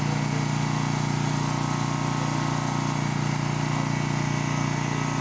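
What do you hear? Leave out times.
A steady mechanical hum at constant pitch and level, like a motor or engine running, with no change as the bed stops moving.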